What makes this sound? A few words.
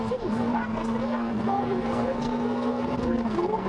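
rally car engine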